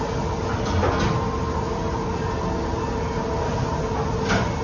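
Steady restaurant room noise with a constant hum, and a few sharp clinks of forks and knives against the plates about a second in and again near the end.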